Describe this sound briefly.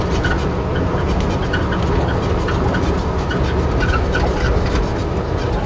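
A vehicle's engine running steadily as it drives along a bumpy dirt track, heard from inside the cab, with frequent small rattles and squeaks from the cab.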